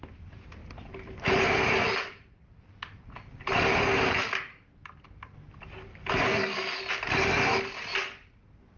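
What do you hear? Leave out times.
Small two-stroke engine being pull-started: several short bursts of cranking and sputtering.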